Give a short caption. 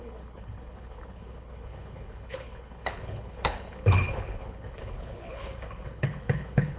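A spatula knocking and scraping against a nonstick wok while stirring tofu simmering in coconut milk.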